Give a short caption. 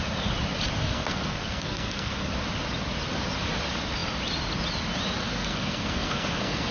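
Wind rumbling on the microphone, with a few sharp clicks and faint high chirps above it.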